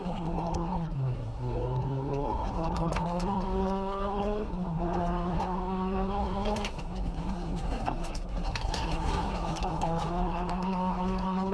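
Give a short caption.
Nissan Micra rally car's engine heard from inside the cabin, pulling hard at speed.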